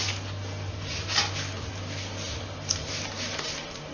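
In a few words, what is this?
hair product bottle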